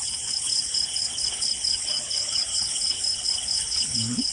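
Night insects chirping in an even, rapidly pulsing trill. A brief low human grunt comes about four seconds in.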